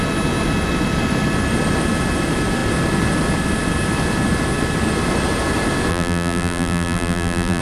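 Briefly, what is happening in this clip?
Helicopter running in flight.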